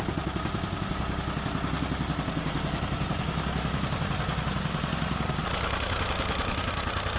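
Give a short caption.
Small gas engine of a jumping-jack tamping rammer running, its foot pounding the soil in a rapid, even rhythm as it compacts the ground.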